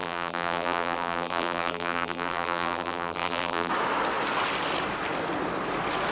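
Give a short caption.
Steady wind and small waves on a lake.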